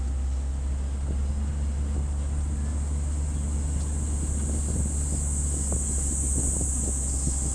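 Steady in-cabin noise of a car driving along a road: a low engine and road rumble, with a few faint light clicks or rattles.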